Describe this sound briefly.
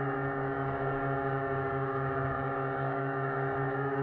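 Electric drive of a radio-controlled model rescue boat running at steady speed, heard from on board: a steady hum of several held tones over a fast, even low throb.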